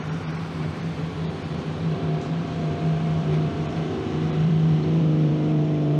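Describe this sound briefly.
Dodge Ram 2500 Cummins diesel straight-six running hard under load as the truck drags a 40,000-pound weight-transfer sled.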